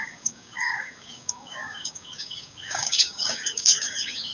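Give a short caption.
Birds chirping and calling in short notes around a group of feeding house crows, with sharp clicks at intervals.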